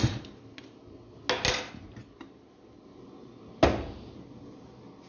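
Aluminium idli steamer pot knocking against the gas stove's metal grate as it is set on the burner: several short metal clanks, the loudest about three and a half seconds in.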